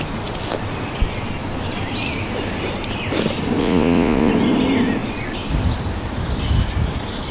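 Woodland ambience with small birds chirping and singing, and a few sharp cracks near the start.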